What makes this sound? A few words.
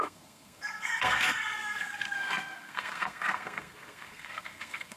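rooster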